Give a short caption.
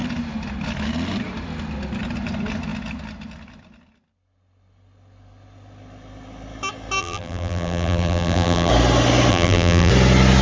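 The Matrix pulling tractor's twin Cummins six-cylinder engines running. After a sudden cut, a lorry's horn sounds a short toot and a close, loud lorry engine and road noise drone builds up as it drives alongside.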